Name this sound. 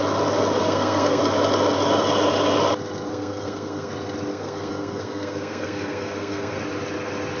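lathe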